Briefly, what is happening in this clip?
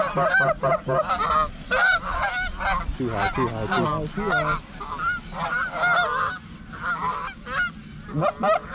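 Canada goose honking and clucking, rapid and continuous.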